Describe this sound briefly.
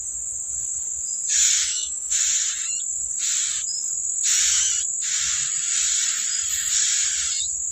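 Yellow-bellied prinia nestlings begging in the nest.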